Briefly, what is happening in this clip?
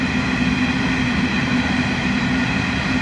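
Loaded limestone hopper wagons rolling steadily past on the rails, with the constant drone of the train's TT-class diesel-electric locomotives working at full throttle (notch 8) underneath.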